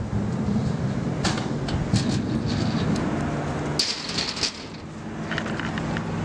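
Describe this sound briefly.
Stunt scooter rolling on a concrete skatepark ramp, its wheels giving a low rolling hum broken by a string of sharp clacks and knocks from the wheels and deck striking the concrete.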